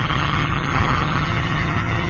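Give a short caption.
Tractor engine running steadily at a constant speed, a low even drone with no revving.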